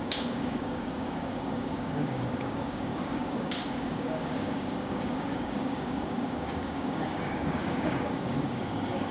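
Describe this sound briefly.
Steady running hum of a Hiroshima Electric Railway streetcar heard from inside the car as it creeps forward.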